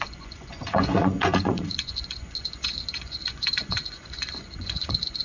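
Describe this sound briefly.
Insects chirping steadily at night in a high, pulsing drone, with a scattering of faint clicks.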